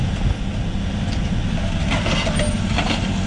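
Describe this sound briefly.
Hidromek 102B backhoe loader's diesel engine running steadily under load while the backhoe digs a trench. Irregular scrapes and knocks of the bucket in the soil come now and then.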